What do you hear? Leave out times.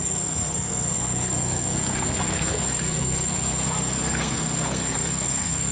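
Water sloshing and lapping as macaques swim and tussle in a pool, with a few faint splashes. Under it runs a steady high-pitched insect drone, and a low rumble slowly grows louder.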